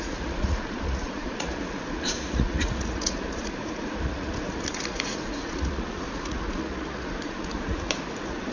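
Green origami paper being folded and pressed flat by fingers against a tabletop: scattered small crackles and taps of creasing paper, over a low steady background rumble.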